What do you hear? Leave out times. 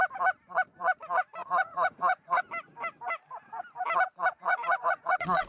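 A large flock of snow geese calling, many short honks and yelps overlapping in a continuous clamour.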